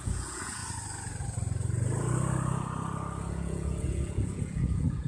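A vehicle engine running steadily, louder from about two seconds in.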